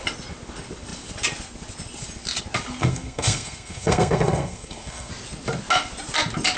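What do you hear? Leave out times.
Plastic deco mesh rustling and crinkling as it is handled and fluffed into bows, with a few sharp clicks.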